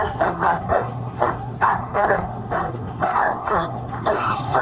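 Military working dog barking rapidly and without a break, two to three barks a second, while held on a leash and facing a decoy in a padded bite sleeve, as in bite-work training.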